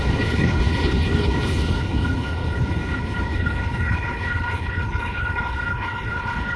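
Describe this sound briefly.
A VIA Rail passenger train led by a P42DC diesel locomotive rumbling by at low speed.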